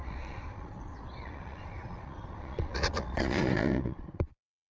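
Low outdoor background rumble, then a few sharp knocks and a short burst of rustling noise about three seconds in. The sound then cuts off abruptly to silence.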